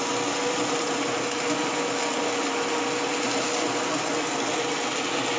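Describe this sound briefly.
Heavy-duty immersion (stick) blender running steadily in a stockpot of lobster bisque, puréeing the soup. It makes a steady motor hum over a loud, even rush.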